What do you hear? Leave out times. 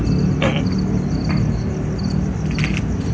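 Insects chirping steadily in the background, a fast even pulsing high in pitch.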